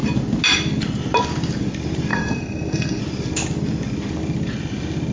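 A metal spoon scraping and clinking against a glass bowl as sliced apples are scooped out into a pie crust: one ringing clink just under half a second in, a smaller one near a second and a half, then a few faint taps and the soft scrape of the slices sliding.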